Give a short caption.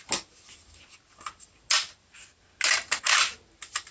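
A plastic cassette case clicking open and a cassette being handled and loaded into a Sony Walkman DD cassette player, with sharp plastic and metal clicks as the player's cassette door is opened and snapped shut.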